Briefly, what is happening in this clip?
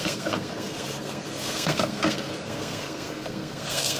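Scattered knocks, clicks and short scrapes of a sewer inspection camera's push cable being worked back through a pipe thick with buildup.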